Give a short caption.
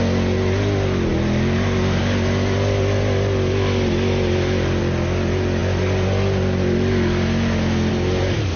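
Can-Am Renegade 800 quad's V-twin engine running under steady throttle as it ploughs through a muddy pond, water splashing against the machine.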